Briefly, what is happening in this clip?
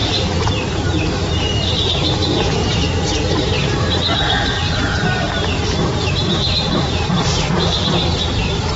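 Animal calls.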